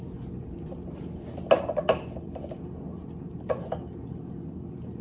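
Ceramic kitchenware clinking against itself: three sharp clinks close together about one and a half seconds in, then two more about two seconds later, each with a brief high ring.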